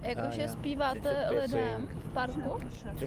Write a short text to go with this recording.
This recording was recorded already last summer. Crickets in summer night atmosphere, voices of my friends and signing of the rambling pianist. You can simply sit on grass with amazing view of Vltava river and all Prague in Letná park. There is enough beer liquids, which you can buy in kiosk, that is just few meters above the tunnel (Letenský tunel).